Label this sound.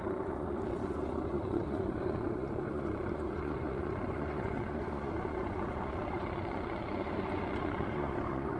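ship engine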